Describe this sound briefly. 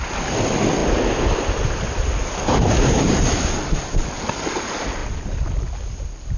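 Small ocean waves breaking and washing up the sand close by in shallow surf.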